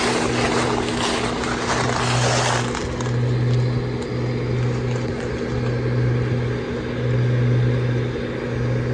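Steady low hum of the Gemmy airblown inflatable's electric blower fan running and keeping it inflated, swelling and fading slightly every second or two. A broad hiss over it stops abruptly about two and a half seconds in.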